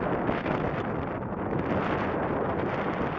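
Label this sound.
wind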